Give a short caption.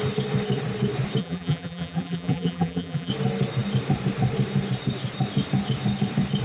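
Kurouchi gyuto knife blade being sharpened by hand on a wet Mikawa Shiro Koma Nagura natural whetstone.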